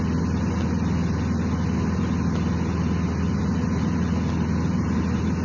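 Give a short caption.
Light aircraft's piston engine and propeller running steadily in flight, a constant low hum made of several even tones.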